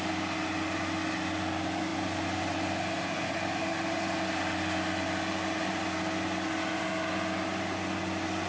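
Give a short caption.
Kubota L1-285 tractor's diesel engine running steadily at an even speed while hauling a load of timber.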